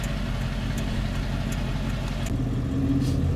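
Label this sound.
truck engine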